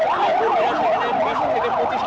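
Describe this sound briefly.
Emergency vehicle siren wailing in a fast yelp.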